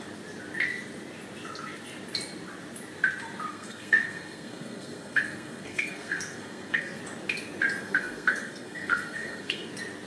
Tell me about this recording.
We took our tiny Eriba on the North Coast (of Scotland) 500 and holed up here for the night. It was raining really hard but I braved the wet to go for my late night pee in the campsite loos. It was deserted and as I stood there I was entertained by the tune being played in the very slow filling cistern: drip, driplet, drippity, drip, drip. It was great and a big contrast to the wild lashing rain outside. I used my iPhone 5 to record this mono track